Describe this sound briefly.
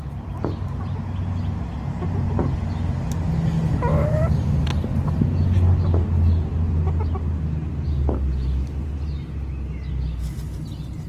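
Chickens clucking now and then.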